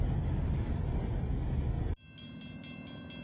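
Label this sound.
crossing bell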